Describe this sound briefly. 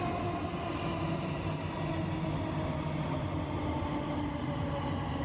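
Siemens Inspiro metro train running, its steady rolling noise overlaid by the whine of the electric traction drive: several pitched tones that slowly shift in pitch.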